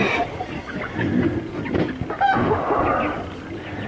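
Hens clucking in short calls, with a single sharp knock about halfway through.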